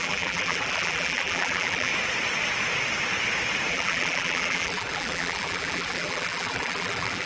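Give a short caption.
Steady rushing of flowing water at a koi pond, an even splashing hiss.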